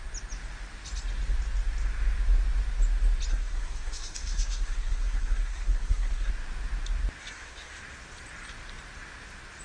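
Small garden songbirds giving short high chirps, with one quick run of repeated notes about four seconds in. Under them a loud low rumble runs until it cuts off suddenly about seven seconds in.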